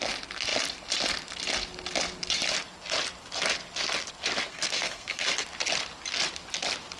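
A quick, irregular run of short crinkling, rustling crackles, about three or four a second.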